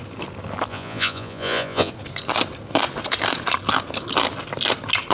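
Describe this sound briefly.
Close-miked eating of a large wrap filled with crunchy papaya shreds: many sharp, irregular crunches, bites and chewing noises.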